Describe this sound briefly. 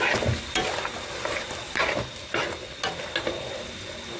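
A metal spoon stirring and scraping meat frying in a cast-iron pot, clicking against the pot over a low sizzle.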